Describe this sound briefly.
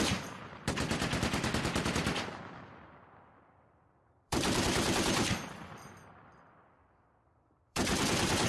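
Browning M2 .50-calibre heavy machine gun firing four short bursts.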